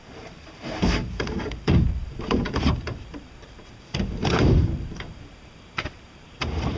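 Hand-made pedal crank, a fiberglass-coated pipe in PVC bearing holders with ball bearings, turned and shifted by hand against a fiberglass hull: a string of rolling rumbles and hollow clunks, the loudest clunk about four and a half seconds in and a longer rolling stretch near the end.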